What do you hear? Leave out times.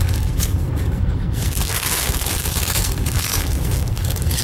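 Thin white packing wrap around a boxed vinyl record being handled, crinkled and torn by hand, in irregular rustling bursts.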